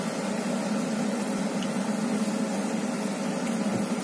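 Floured carp pieces sizzling in oil in a frying pan, a steady hiss with a low hum under it.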